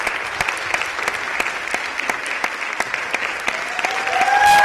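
Theatre audience applauding steadily with dense clapping. Near the end the applause swells, and cheers and whoops from the audience join in.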